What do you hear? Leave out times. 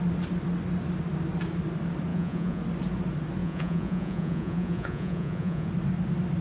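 Scattered gritty footsteps on debris-strewn concrete stairs over a steady, fairly loud low hum.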